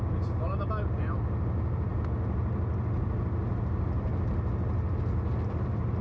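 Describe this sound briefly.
Steady drone of a heavy truck's engine and road noise heard from inside the cab at highway cruising speed.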